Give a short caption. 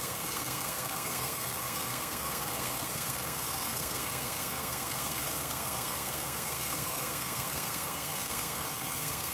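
Fill water gushing steadily into the tub of a Whirlpool Supreme belt-drive top-loading washer, splashing onto the load as the tub fills.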